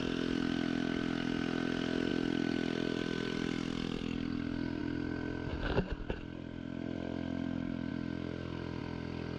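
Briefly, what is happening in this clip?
Boat engine running at a steady speed over water.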